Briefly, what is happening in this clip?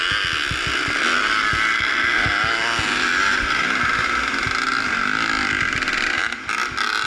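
Onboard sound of a ČZ two-stroke motocross motorcycle racing over a dirt track: the engine revving up and down again and again as the rider works the throttle and gears, with a constant low buffeting rumble on the microphone.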